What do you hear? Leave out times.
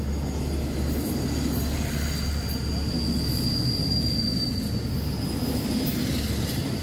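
State Railway of Thailand passenger coaches rolling past along the platform: a steady rumble of wheels on rail.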